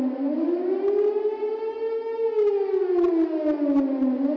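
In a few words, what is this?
siren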